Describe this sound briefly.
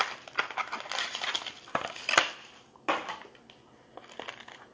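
A wrapped trading-card mini-box being handled and opened: irregular crinkling and crackling of the plastic wrap and cardboard, with scattered sharp clicks.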